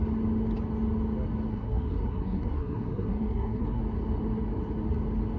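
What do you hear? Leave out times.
Cabin noise inside a Boeing 737 MAX 8 taxiing, its CFM LEAP-1B engines at idle: a steady low drone with a constant hum.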